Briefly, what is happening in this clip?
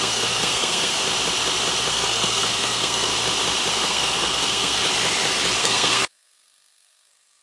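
A 2x72 belt grinder running a 100-grit ceramic belt, with a steel knife blade held against the belt over a soft-backed platen.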